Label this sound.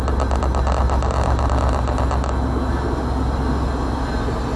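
freight train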